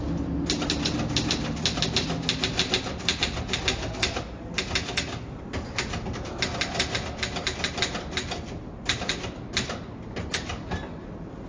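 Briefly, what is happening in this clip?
Typing on a keyboard: fast runs of keystrokes broken by short pauses and scattered single taps.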